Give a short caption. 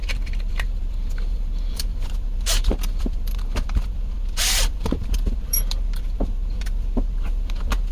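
Small clicks and light knocks of the plastic transmission housing and gears being handled and fitted, over a steady low hum.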